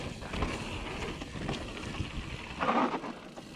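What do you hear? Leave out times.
Canyon Torque mountain bike descending dirt singletrack at speed: knobby tyres rumbling over dirt and roots, the bike knocking and rattling over bumps, with wind noise on the microphone.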